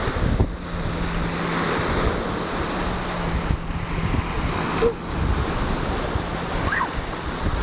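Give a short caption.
Small waves breaking and washing up on a Lake Erie beach, a steady rush of surf mixed with wind rumbling on the microphone.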